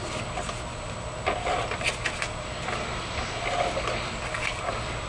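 Scotch ATG tape gun running adhesive along the edge of card stock, a light mechanical whirr with a few small clicks and paper handling.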